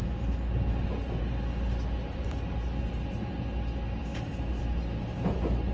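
Odakyu Romancecar express train running, heard from inside the car as a steady low rumble.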